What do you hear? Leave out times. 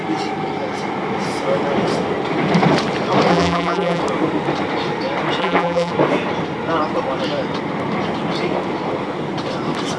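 Onboard sound of a c2c Class 357 Electrostar electric multiple unit running at speed: a steady rumble of wheels on rails.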